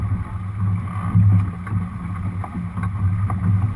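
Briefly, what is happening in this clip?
Water rushing and splashing along the hull of a Lightning sailing dinghy under sail, with wind buffeting the microphone. A few knocks from the boat.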